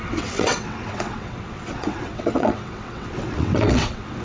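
Handling noise of a trading-card box being put away: a few scattered knocks and scrapes, a longer shuffle about four seconds in, then a sharp thump as it is set down.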